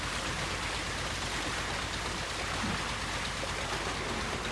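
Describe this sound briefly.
Tube-well water gushing from an outlet pipe and splashing down onto a dog and into a brick water tank, a steady rushing splash, sprayed wide at times by a hand held over the pipe's mouth. A steady low hum runs underneath.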